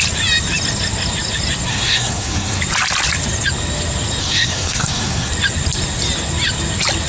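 Hands splashing and sloshing in shallow muddy water while groping for fish, with the loudest splash about three seconds in and smaller splashes after it. Repeated short high chirps sound behind it.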